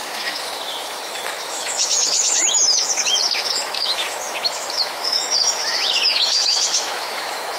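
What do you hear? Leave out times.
Small woodland songbirds singing and calling.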